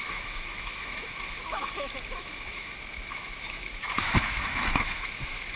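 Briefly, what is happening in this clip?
Pool water sloshing and splashing close to a camera at the water's surface.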